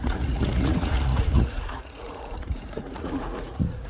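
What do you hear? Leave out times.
Mountain bike ridden along a dirt forest trail: a steady rush of wind buffeting the camera microphone over the tyres on dirt, with frequent small rattles and clicks from the bike over bumps.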